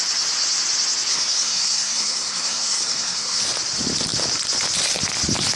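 Steady high-pitched chorus of summer insects chirring in dry scrub. From about four seconds in, rustling footsteps through dry grass.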